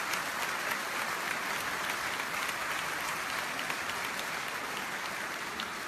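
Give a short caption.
Congregation applauding in a large church hall.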